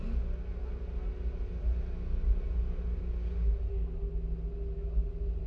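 Car engine running steadily at low speed with a deep rumble, its pitch shifting slightly a little past halfway.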